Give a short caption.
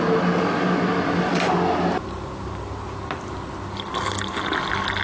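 Plastic electric kettle running with a steady heating rumble, a click as it shuts off.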